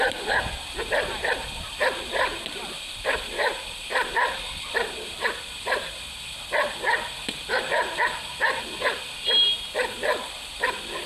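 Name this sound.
dog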